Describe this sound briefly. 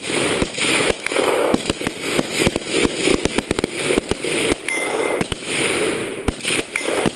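Several AR-15 carbines firing 5.56 mm rounds rapidly and together.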